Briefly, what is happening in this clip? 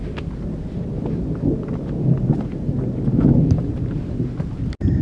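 A steady low rumble with scattered light clicks and rustles: walking along a rocky forest trail with the camera's microphone picking up wind and handling noise.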